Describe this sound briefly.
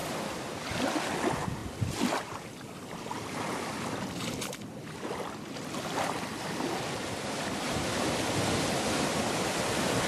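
Sea waves breaking and washing onto a beach, rising and falling, with wind buffeting the microphone.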